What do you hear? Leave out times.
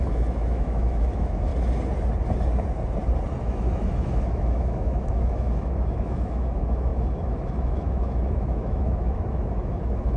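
Car driving at a steady speed on a paved road: a constant low rumble of engine and tyre noise.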